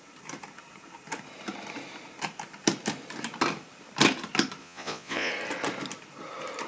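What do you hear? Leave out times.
Irregular light clicks and clatters of plastic model railway wagons being handled by hand and set on the track.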